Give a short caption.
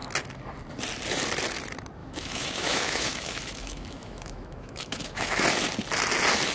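Plastic bags of jewelry crinkling and rustling against a cardboard box as they are handled close to the microphone, in uneven spurts with brief pauses.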